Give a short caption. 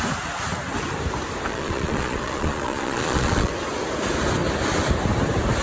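Fast mountain river rushing over boulders, a loud steady roar of white water, with wind buffeting the microphone in irregular low gusts.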